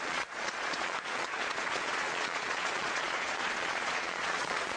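Large audience applauding: a few separate claps at first quickly fill into dense, steady applause.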